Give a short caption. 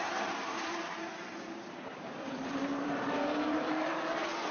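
Sportsman stock car engines running at full throttle as the cars race past.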